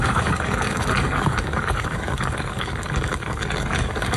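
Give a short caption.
Food sizzling and bubbling as it cooks in a pot, with a couple of sharp utensil clinks.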